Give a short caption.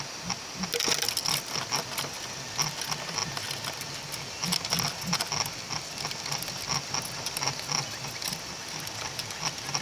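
Underwater sound heard through a camera's waterproof housing on the seabed: a constant crackle of fine clicks over a steady high hiss.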